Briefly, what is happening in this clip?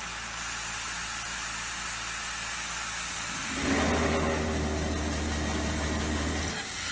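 Tormach PCNC 770 CNC mill drilling steel with a 5/16-inch carbide twist drill at 2700 RPM. The spindle runs steadily with a hiss.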